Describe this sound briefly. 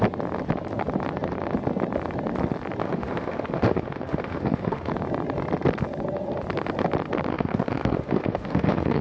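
Wind rushing over the microphone of an on-board camera on a cyclocross bike ridden over rough grass, with rattling and knocks throughout as the bike jolts over the bumpy ground.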